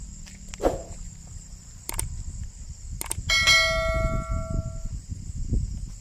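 A single metallic strike about three and a half seconds in that rings like a small bell, its tones dying away over about a second and a half, over a steady high chirring of crickets. A few light clicks come before it.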